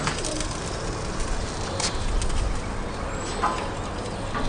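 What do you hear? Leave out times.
Scattered light metallic clicks and taps from fish being handled on a barrel smoker's grill grate.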